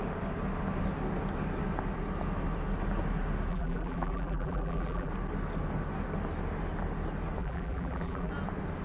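Steady low hum and rumble of a train's engine running, even and unchanging, with a few faint small clicks above it.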